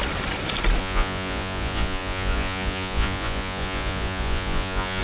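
Kayak paddle strokes: the blade dipping and dripping, with small irregular splashes and water trickling off, over a steady low rumble.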